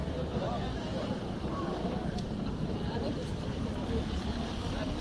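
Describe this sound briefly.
Busy city street ambience: a steady wash of road traffic with the scattered chatter of passers-by.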